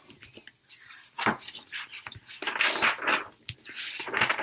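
Paper rustling and flapping as a soft-covered picture book is opened and its cover and pages are turned, in a few short bursts starting about one and a half seconds in, the loudest about three seconds in.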